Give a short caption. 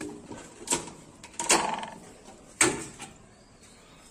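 A few faint clicks and knocks.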